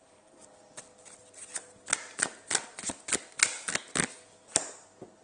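Tarot cards shuffled by hand: a quick run of sharp card snaps and slaps, about a dozen, starting about half a second in and thinning out near the end.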